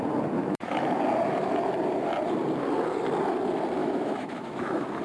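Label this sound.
skateboard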